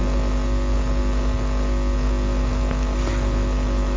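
Steady low electrical mains hum, with a single faint tap about three seconds in.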